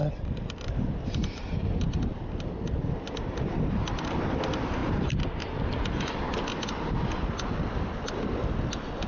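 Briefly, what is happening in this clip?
Steady wind rumble on the microphone and tyre-on-road noise from a road bicycle being ridden, with scattered light ticks.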